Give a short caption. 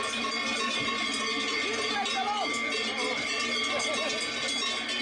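Many large cowbells on a passing herd of cows clanging and ringing together in a dense, continuous jangle.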